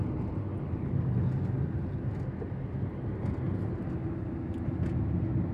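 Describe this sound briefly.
Inside a moving car's cabin: steady low road and engine rumble from the car being driven, with a faint steady hum.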